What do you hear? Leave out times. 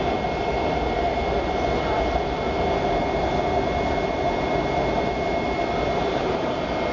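A Washington Metro 7000 Series subway car running at speed through a tunnel, heard from inside the car as a steady rumble of wheels and running noise.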